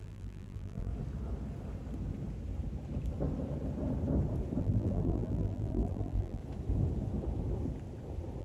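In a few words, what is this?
thunder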